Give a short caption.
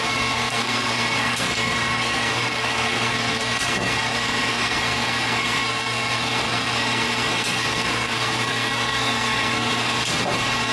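Fortune TNS-5 CNC lathe running: a steady machine hum with several constant whining tones.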